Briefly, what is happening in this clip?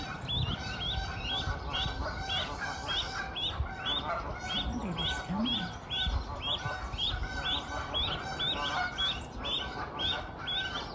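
Goose goslings peeping.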